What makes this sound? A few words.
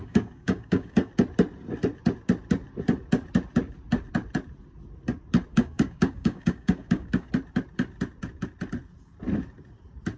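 mallet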